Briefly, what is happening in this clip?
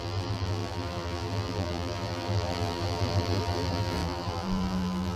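Print-Rite DIY 3D printer running mid-print.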